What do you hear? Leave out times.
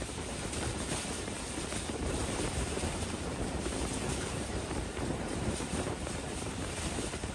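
Passenger train running at speed, heard from an open coach doorway: a steady rumble of wheels on the rails mixed with wind rushing past the microphone.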